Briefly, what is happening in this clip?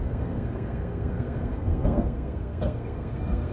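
Keio 9000 series electric train running, with steady wheel and motor rumble, electric whines and a few sharp knocks from the track.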